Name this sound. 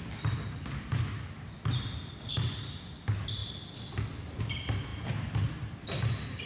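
basketball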